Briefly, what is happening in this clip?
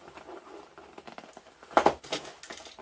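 Small cardboard box handled and its sealed flap slit with a snap-off utility knife: a few scattered scrapes, rustles and taps.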